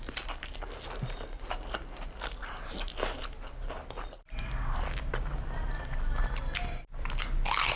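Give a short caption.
Close-miked eating sounds: a person biting and chewing chicken biryani eaten by hand, with crunching bites and chewing. It comes in short cuts separated by brief drop-outs.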